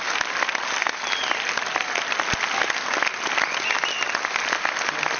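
Cinema audience applauding steadily, dense clapping from many hands without a break.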